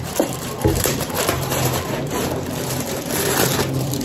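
Clear plastic packaging bag crinkling as it is handled and a small accessory is pulled out of it, with a few light clicks in the first second or so.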